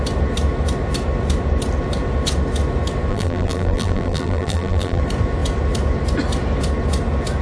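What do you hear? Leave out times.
Norfolk & Western Class J 611 steam locomotive standing at rest, giving a steady mechanical hum over a low rumble.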